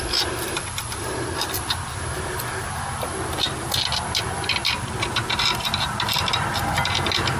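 Light, irregular metallic clicks and clinks of a bolt and hand tools against the engine while a Cummins water-pump bolt is worked into its hole, growing busier from about three seconds in, over a steady low hum.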